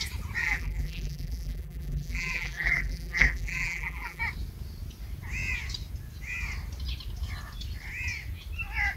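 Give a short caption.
Birds calling faintly: many short, arched calls one after another over a low steady background rumble.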